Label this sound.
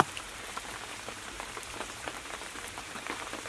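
insects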